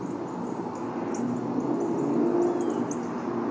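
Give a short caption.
Outdoor ambience from the nest-cam microphone.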